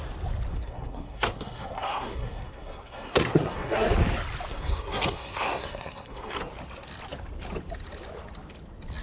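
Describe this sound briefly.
Water lapping and splashing against a small boat's hull, with wind buffeting the microphone.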